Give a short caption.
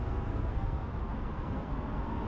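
Car driving in city traffic: a steady low rumble of engine and road noise.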